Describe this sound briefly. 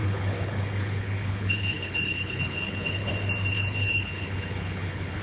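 REHOO NDC-A-300MM conveyor needle detector sounding its alarm.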